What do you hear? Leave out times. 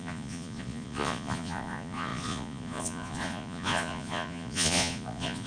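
Two dogs play-wrestling: scuffling and dog play noises.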